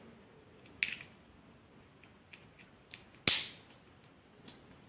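Small plastic clicks and taps as a three-wire servo lead is pulled off one channel's pins on an RC car receiver and pushed onto another. The loudest is a single sharp click about three and a half seconds in.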